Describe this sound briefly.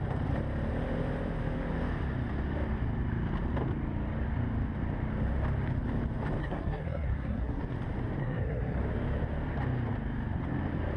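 Polaris Sportsman 570 utility quad's single-cylinder four-stroke engine running hard under racing throttle.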